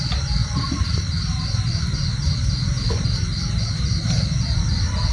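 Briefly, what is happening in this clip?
Insects trilling steadily: a continuous high, rapidly pulsing buzz, over a low steady rumble.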